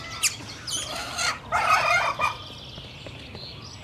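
Aviary fowl calling: one sharp rising call about half a second in, then a burst of harsh, rapid calls around two seconds in that stops well before the end.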